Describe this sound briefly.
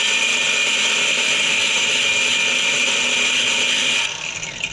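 Power tool with a cut-off disc grinding through a car's metal flywheel, a loud, steady, high-pitched grinding whine.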